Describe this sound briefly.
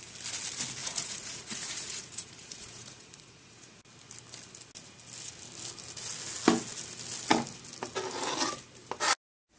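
Thin plastic bag crinkling and rustling as it is handled, with several sharp snips of kitchen scissors cutting up a habanero pepper inside the bag.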